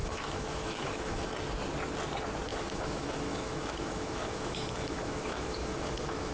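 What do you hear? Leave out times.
A person chewing and biting mouthfuls of fresh vegetables and sticky rice close to the microphone, with scattered small crunches and mouth clicks over a faint steady hum.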